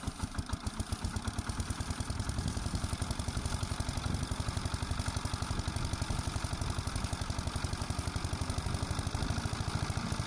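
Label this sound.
pump engine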